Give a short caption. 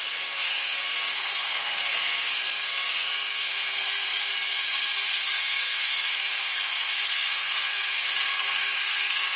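Jet engines of an Airbus A320-family airliner taxiing toward the listener: a steady whine over a strong hiss, slowly growing louder as the aircraft approaches.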